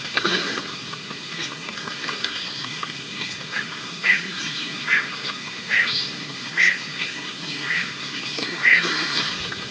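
A bird calling in a series of short honking notes, about one a second for several seconds, with a low thud near the end.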